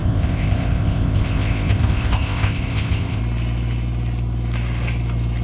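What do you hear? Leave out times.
Mini excavator's diesel engine running steadily under load while its hydraulic drum mulcher spins and grinds through brush and saplings.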